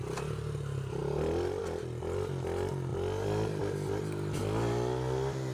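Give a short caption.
Yamaha TTR50 pit bike's small four-stroke single-cylinder engine running as it is ridden, its pitch rising and falling with the throttle, with a few sharp knocks along the way.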